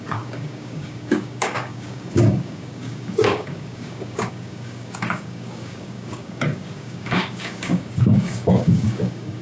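Hands kneading a soft yeast dough: irregular squishes, slaps and dull thumps, with a few heavier thumps in the middle and again near the end.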